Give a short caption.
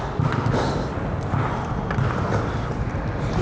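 Basketballs bouncing on an indoor court during a drill: a few separate, irregular thumps over the general noise of the practice.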